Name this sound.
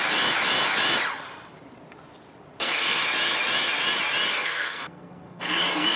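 grease gun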